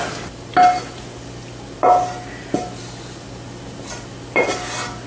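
Kitchenware clinking: about five sharp metal-on-dish strikes spread over a few seconds, each with a brief ringing tone.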